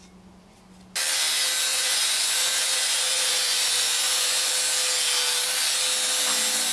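Angle grinder grinding a steel spindle gusset, clearancing it to fit snugly against the spindle. It starts abruptly about a second in after a quiet stretch, then runs as a loud, steady grinding hiss with the motor's even whine.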